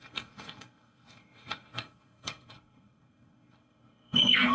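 Several faint clicks and taps of the lightsaber hilt's pommel and speaker parts being handled and taken apart. Near the end a pet bird squawks loudly, with rising and falling whistly calls.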